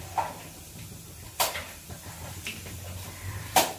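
Four sharp knocks and clicks of kitchen utensils and containers being handled and set down, the loudest near the end, over a faint steady low hum.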